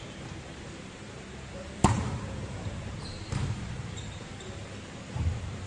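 A volleyball struck during a rally: a sharp slap about one and a half seconds in, the loudest sound, another hit a second and a half later and one more near the end, each echoing in the large gym hall. Short high squeaks of sneakers on the wooden court floor come in between.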